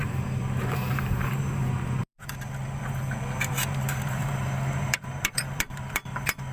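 Quick series of hammer blows, about five a second, starting near the end. They strike the damaged oil seal from above to knock it out of a Komatsu GD535-5 motor grader's circle rotation gear housing. A steady low machine hum runs underneath.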